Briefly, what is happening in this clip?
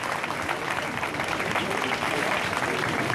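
Audience applauding.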